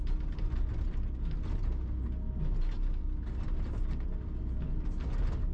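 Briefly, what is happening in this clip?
Hydraulic breaker on a Volvo excavator hammering broken concrete piles, a rapid, continuous run of blows over the excavator's steady engine drone, heard from inside the cab.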